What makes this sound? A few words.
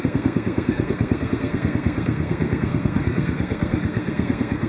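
engine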